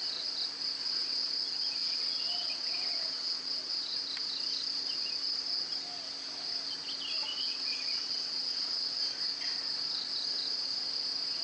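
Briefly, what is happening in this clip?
Steady chorus of insects, a high, rapidly pulsing buzz, over a faint low hum. Scattered short chirps come through it.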